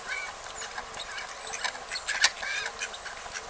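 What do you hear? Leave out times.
White domestic ducks calling, many short calls in quick, irregular succession.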